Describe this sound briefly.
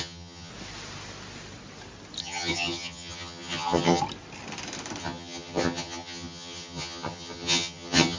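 Mugs, plates and cutlery clinking and knocking on a wooden table as men eat and drink, in short irregular knocks.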